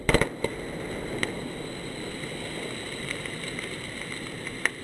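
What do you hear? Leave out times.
Sodium metal reacting violently on river water.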